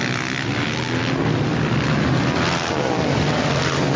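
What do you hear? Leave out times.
Supermoto racing motorcycle engines revving hard as the bikes race by, the pitch climbing through each gear and dropping at each shift, over and over.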